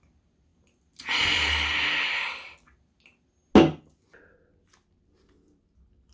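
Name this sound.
beer can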